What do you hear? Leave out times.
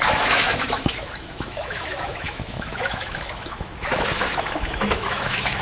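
Shallow creek water splashing and trickling as a seine net is pulled and lifted through it. The splashing comes in two spells.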